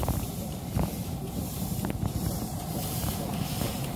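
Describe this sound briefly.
Small narrow-gauge steam locomotive pulling away, heard from its footplate: regular exhaust chuffs that quicken as it gathers speed, over a steady hiss of steam.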